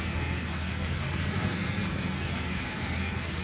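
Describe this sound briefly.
Steady low engine rumble.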